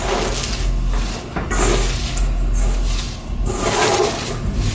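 Hands squeezing and turning wet shredded papaya flowers in a stainless steel bowl: irregular wet rustling and squelching that comes and goes every second or so.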